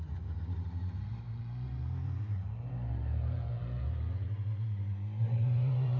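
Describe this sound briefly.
Quad bike (ATV) engines revving and running as the quads ride a dirt track, the pitch rising and falling with the throttle.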